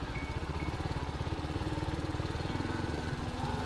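Motorcycle engine running steadily, heard close from the handlebars, with a dense, even chugging pulse.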